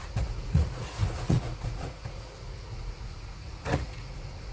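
Soft thumps and scuffling of kittens play-fighting on a blanket in a cardboard box, their bodies and paws bumping the cardboard. Several knocks come in the first two seconds and one more near the end.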